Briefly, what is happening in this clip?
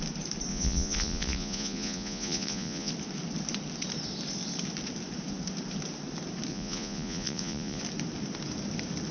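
Rain pattering and dripping on leaves and gravel, with scattered sharp drip ticks.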